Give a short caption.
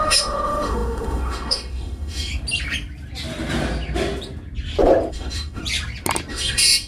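A flock of lovebirds in an aviary chirping with many short, high calls and wing flaps.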